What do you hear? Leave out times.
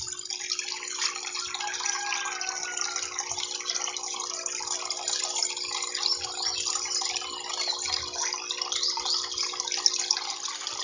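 Water pouring from three pipe spouts into a fish pond.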